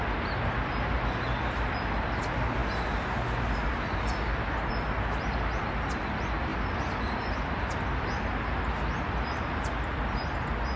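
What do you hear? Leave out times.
Steady outdoor background rumble with small birds chirping now and then.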